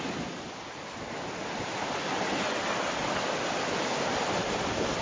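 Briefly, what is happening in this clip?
Sailing yacht's hull rushing through the sea under sail: a steady hiss and wash of bow wave and spray along the side, mixed with wind on the microphone.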